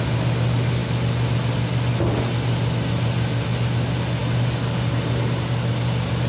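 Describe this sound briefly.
Hyundai Kona's engine idling steadily after a remote start.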